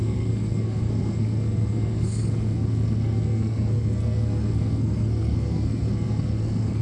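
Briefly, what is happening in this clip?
Cabin noise of a Boeing 777-300ER rolling along the runway after touchdown, its GE90 engines' thrust reversers deployed.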